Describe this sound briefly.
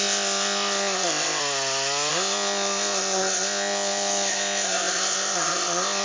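Two-stroke chainsaw cutting into the trunk of a white pine.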